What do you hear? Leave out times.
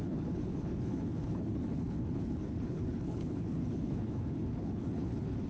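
Steady low rumble of a Boeing 787 Dreamliner's cabin in flight: engine and airflow noise heard from inside the passenger cabin.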